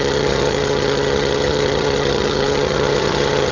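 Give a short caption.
Small portable generator's engine running steadily under a 500-watt halogen light load.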